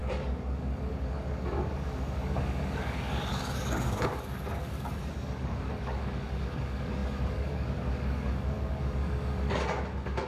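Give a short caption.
Diesel engine of a Matador ME210LC-1 crawler excavator running steadily under hydraulic load as it digs and loads a dump truck, with repeated clanks and knocks of the bucket and soil.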